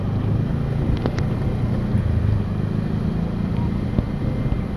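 Motorcycle engine running steadily while riding along, heard from the bike itself, with some wind on the microphone.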